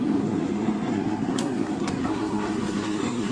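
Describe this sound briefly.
Pickup truck engine running steadily while it takes up the tow rope on a car sunk in the water.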